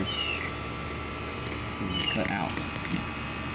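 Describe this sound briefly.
A knife cutting through a small bluegill on a tabletop, with a few sharp taps, under several short voice-like calls.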